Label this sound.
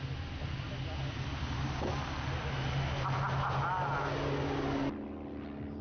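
airplane engine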